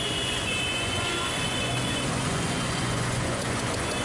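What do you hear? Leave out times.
Steady street traffic noise.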